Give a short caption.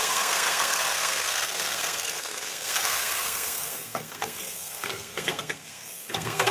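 Freshly roasted coffee beans pouring in a steady stream from a roaster-cooler's chute into a plastic bin: a continuous rushing rattle.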